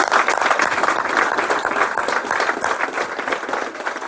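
Audience applauding, with a few individual claps standing out, thinning and fading toward the end.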